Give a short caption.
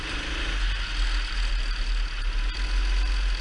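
Kart engine from an onboard camera, revving up and dropping back again and again as the kart accelerates down the straights and lifts for the corners, over a steady low rumble.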